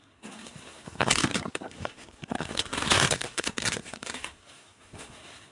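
Plastic wrapping and styrofoam packing crinkling and rubbing as they are pulled off a boxed amplifier, in two loud spells, about half a second in and again around two and a half seconds in.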